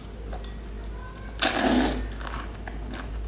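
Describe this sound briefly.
A person slurping a whole cooked octopus tentacle into the mouth.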